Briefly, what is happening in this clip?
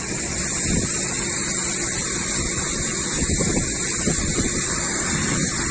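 Fire engine running its water pump, a steady mechanical noise with a high whine, while a hose jet sprays water onto the fire.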